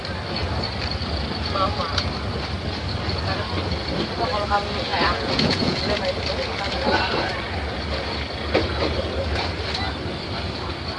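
Steady rumble of a moving passenger train heard from inside the coach: wheels running on the rails, with occasional light clicks.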